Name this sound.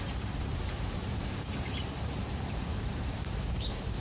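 hummingbird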